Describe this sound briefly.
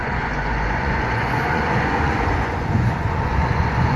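Road traffic: cars and trucks driving through an intersection with steady engine and tyre noise.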